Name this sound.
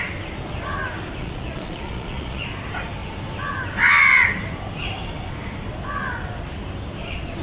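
crow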